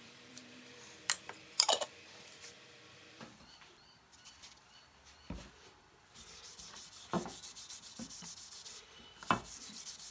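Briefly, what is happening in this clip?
A cloth rag rubbing along a cleaver's wooden handle on a wooden workbench, making a scratchy hiss.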